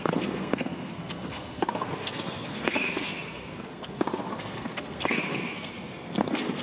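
Tennis rally on a hard court: sharp racket-on-ball hits about every second, with sneakers squeaking on the court surface twice.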